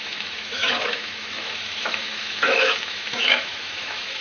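Onions, green chillies and egg frying in oil in a pan with a steady sizzle. Spices are being stirred in, and the utensil scrapes the pan about four times.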